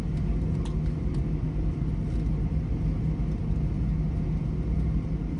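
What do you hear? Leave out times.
Airbus A321 cabin noise while taxiing: the jet engines running at idle give a steady low rumble, with a steady low hum over it.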